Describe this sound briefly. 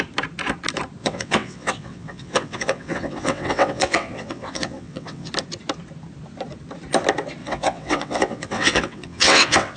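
Hand screwdriver unscrewing the mounting screws of a plastic wall switch plate: a run of irregular small clicks and scrapes of metal on screw heads and plastic.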